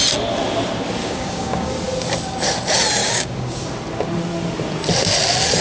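Milwaukee M18 cordless driver spinning screws out of a metal furnace access cover, in three short whirring bursts: one at the start, one about two and a half seconds in, and one near the end.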